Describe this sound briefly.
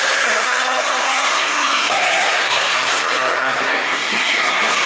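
Ford Falcon saloon race car's engine running hard through a corner.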